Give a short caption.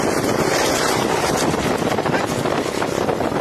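Loud, steady rush of wind buffeting the microphone over a running vehicle.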